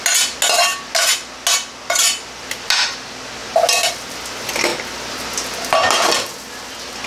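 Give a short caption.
A utensil scraping and tapping in a nonstick frying pan as scrambled egg is scooped out onto a plate: a string of short, irregular scrapes and taps.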